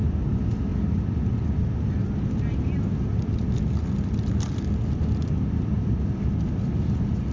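Steady low rumble of a Boeing 787-9 economy cabin in flight, the engine and airflow noise that fills the cabin, with a few faint ticks from handling the meal tray.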